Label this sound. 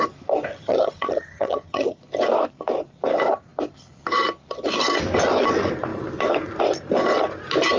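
spatula stirring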